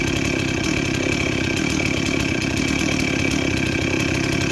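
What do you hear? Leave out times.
A chainsaw running at a steady speed.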